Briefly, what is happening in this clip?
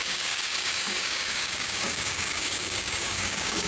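Hamburger patty sizzling steadily in a hot skillet, with a nylon spatula scraping and tapping against the pan a few times as the meat is pressed and turned.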